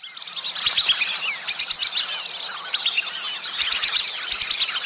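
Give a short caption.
A flock of whistling ducks calling: many high, clear whistles overlapping in a dense chorus.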